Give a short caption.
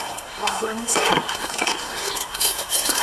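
Small hard objects clinking and knocking together as items are handled at a stall table.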